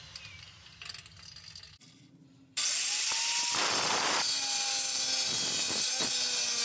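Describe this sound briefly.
Harbor Freight Bauer 4.5-inch, 8-amp angle grinder cutting into a truck's crossmember to notch it. The trigger is pulled several times.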